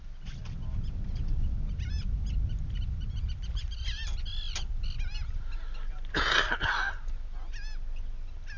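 Birds calling over the water in short, repeated high calls, the loudest about six seconds in, over a steady rumble of wind on the microphone.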